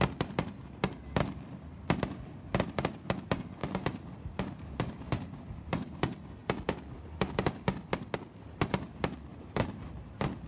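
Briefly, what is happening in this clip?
Fireworks display.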